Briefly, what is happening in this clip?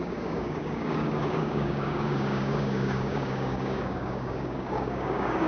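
Jet-turbine-powered racing hydroplanes running at speed on the water.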